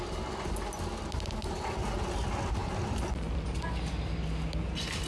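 Outdoor street ambience: a steady low rumble with a few sharp clicks and taps, and a steady low hum joining about two-thirds of the way in.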